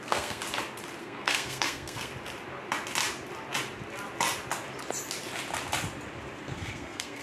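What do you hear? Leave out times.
Plastic wrapping and foam packing being cut and torn open on a parcel with a box cutter: irregular crackling, rustling and sharp clicks, over a faint steady hum.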